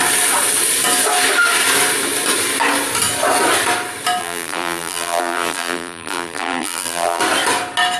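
A spatula stirring and scraping chopped vegetables around a pressure cooker, in repeated strokes with a faint metallic ring, over a light sizzle of the vegetables frying in oil.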